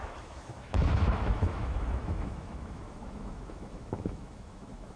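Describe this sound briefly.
Aerial firework shells bursting in the sky.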